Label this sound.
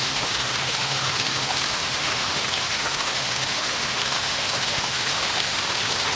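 waterfall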